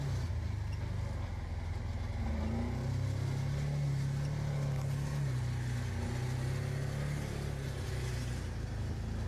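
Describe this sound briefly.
Kawasaki Teryx side-by-side driving through snow, heard from inside the cab, its engine running with the pitch rising and falling as the throttle changes.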